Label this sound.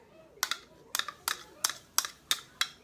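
kitchen utensils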